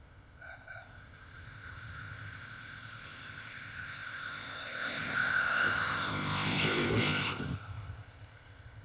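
Off-road 4x4 SUV's engine working hard up a steep dirt bank, growing louder as it nears, with the tyres spinning and throwing up dirt; the loud part cuts off abruptly about seven and a half seconds in and the engine fades. Two short high beeps about half a second in.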